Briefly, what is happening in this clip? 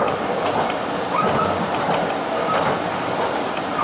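681 series electric train running, heard from inside the passenger car.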